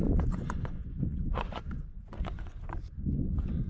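Hiking boots crunching on loose rock as a hiker walks a stony mountain ridge, in irregular uneven steps. A low rumble of wind on the microphone runs underneath.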